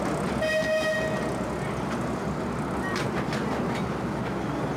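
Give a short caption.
A 15-inch gauge miniature railway train running, heard from an open passenger carriage: a steady rumble and rattle of wheels on the track.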